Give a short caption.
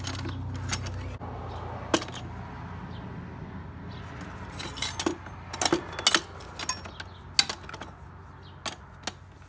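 Garden hand tools clinking, knocking and rattling against each other and the bucket as they are rummaged through, in irregular sharp clicks.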